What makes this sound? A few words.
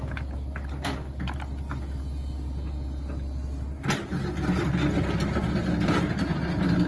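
excavator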